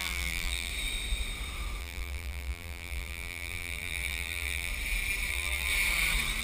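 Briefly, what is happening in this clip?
Quadcopter's four brushless motors and propellers spinning: a steady buzzing whine whose pitch wavers and which swells and eases several times as the throttle changes.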